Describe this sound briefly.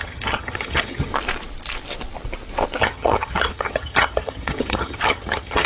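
Close-miked chewing and mouth sounds of someone eating Chapagetti black-bean noodles.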